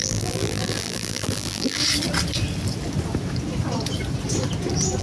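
Hands rustling through wet leaf litter and picking up fallen passion fruits, with scattered small clicks and knocks; the sharpest knock comes about one and a half seconds in.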